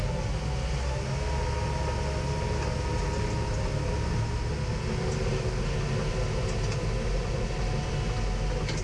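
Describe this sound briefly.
Komatsu D39PX-24 crawler dozer's diesel engine running steadily under load while pushing dirt, heard from inside the cab, with a faint steady whine over the engine.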